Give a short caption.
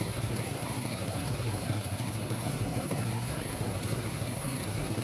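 Ice-crushing machine at a fishing harbour running steadily: a constant low mechanical drone, with no separate knocks or crunches standing out.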